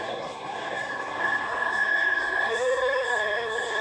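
Running noise of a moving passenger train heard inside the carriage: steady rolling noise with a constant high whine. Past the middle, a held tone rises in and stays steady to the end.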